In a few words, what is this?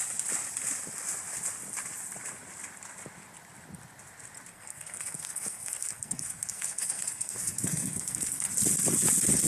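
brush rustling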